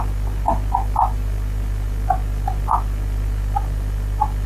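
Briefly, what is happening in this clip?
Computer keyboard keys clicking faintly as someone types: about fifteen irregularly spaced keystrokes.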